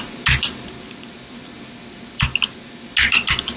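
Typing on a computer keyboard: a few keystrokes, a pause of nearly two seconds, then a quicker run of key clicks near the end.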